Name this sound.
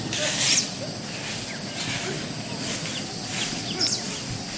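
rooster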